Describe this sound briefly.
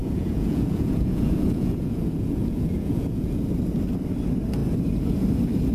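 Loud, steady cabin rumble of a Southwest Boeing 737's jet engines at takeoff thrust during the takeoff roll and liftoff.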